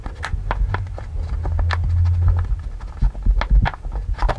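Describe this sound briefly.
Thin plastic mold tray being handled and pressed: irregular small clicks and crackles of flexing plastic and a plastic spoon.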